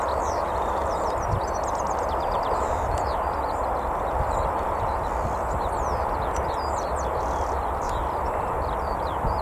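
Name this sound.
songbird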